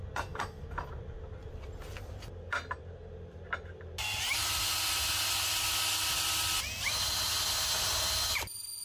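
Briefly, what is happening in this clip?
Scattered clicks and knocks of hand tools and metal parts being handled.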